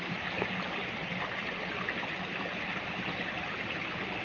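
Warm hot-spring water flowing steadily through a shallow concrete channel, a constant trickling rush.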